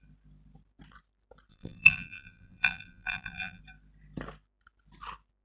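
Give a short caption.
Chopsticks clinking and scraping against a ceramic bowl while the last noodles are picked up. Each tap rings briefly.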